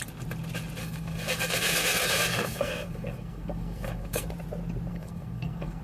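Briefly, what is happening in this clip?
Drink sucked up through a straw from a large fountain cup.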